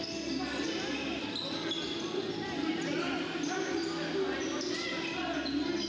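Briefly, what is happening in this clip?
Live basketball play on a hardwood court in an echoing gym: the ball bouncing, sneakers squeaking in short high chirps, and players and spectators calling out, over a steady low hum.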